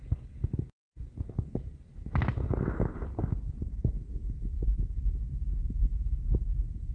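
Handling noise and low rumble on a handheld phone's microphone: irregular soft thumps over a low rumble. The sound cuts out briefly about a second in, and a louder rustle comes a couple of seconds later.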